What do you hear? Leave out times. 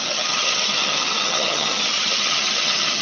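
Pressure washer running steadily, its jet of water hissing against the condenser coil of an air conditioner's outdoor unit, with a steady machine hum underneath.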